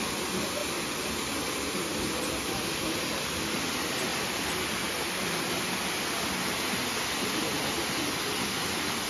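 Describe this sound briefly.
Waterfall pouring down a rock face into a plunge pool, a steady, even rushing of falling water.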